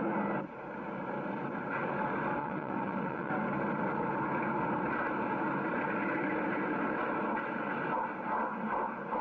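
Steam locomotive hauling a train: a steady rush of running noise that breaks off abruptly just under a second in and picks up again. From about eight seconds the exhaust beats stand out, about two a second.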